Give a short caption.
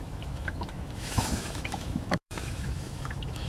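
Water lapping against the hull of a drifting boat: a low, even wash with scattered small clicks and knocks.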